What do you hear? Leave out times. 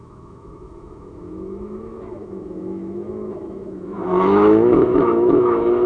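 A drift car's engine revving hard through a corner, with tyres squealing.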